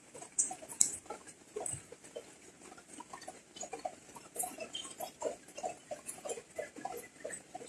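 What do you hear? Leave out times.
Rainwater dripping and pattering on leaves: a rapid, irregular run of light taps.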